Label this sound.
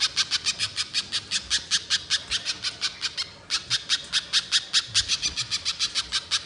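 spiderhunter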